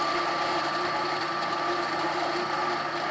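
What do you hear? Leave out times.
Drill press running steadily, its motor and spindle giving an even hum with a high whine, as the turning bit smooths out the sharp edges of a drilled hole.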